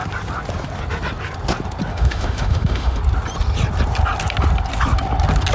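Quick, uneven footfalls and dog paws clattering on dirt and on wooden agility ramps as two German shepherds run the course, over a steady low rumble.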